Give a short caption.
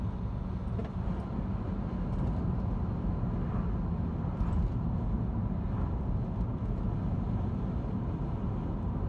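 Steady road and engine noise inside a car's cabin with the windows shut, while driving at road speed. It is mostly a low rumble from the tyres and engine, with a couple of light bumps.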